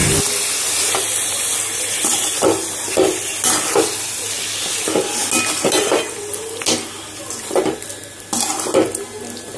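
Chicken pieces and ground masala sizzling in oil in a metal kadai while a perforated steel ladle stirs them. The ladle scrapes and clinks against the pan about once or twice a second, with short metallic knocks over the steady sizzle.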